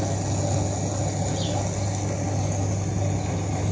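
Steady low hum of a running aquarium pump over a faint even hiss.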